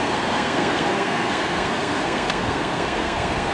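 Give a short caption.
Ocean surf: a steady wash of waves breaking along the shore and around rocks.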